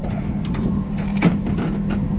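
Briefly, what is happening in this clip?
A truck engine idling steadily, with scattered clicks and clanks from the boat's tie-down straps and hooks being taken off the metal boat trailer.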